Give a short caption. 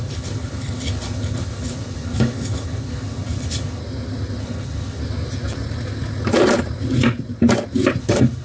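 Light scraping clicks of a blade peeling the skin off a daikon radish, over a steady low hum.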